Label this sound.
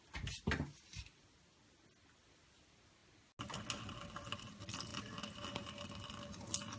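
tap water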